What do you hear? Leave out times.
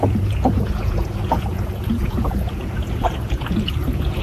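Sounds on a small fishing boat on the water: a faint low hum, with scattered small knocks and clicks against the hull and water moving around it.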